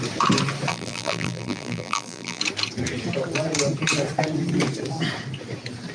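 Indistinct voices of several people talking in a room, mixed with scattered short clicks and knocks.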